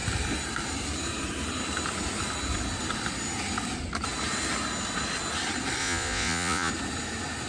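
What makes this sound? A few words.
vacuum cleaner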